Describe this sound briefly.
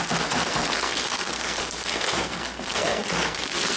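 Plastic bag of frozen peas crinkling as it is shaken and handled, the peas pouring out into a slow cooker, with irregular crackles throughout.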